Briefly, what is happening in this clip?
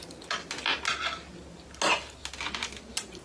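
Chewing and mouth sounds of people eating kebab, rice and salad, with scattered short clicks of forks and spoons against plates.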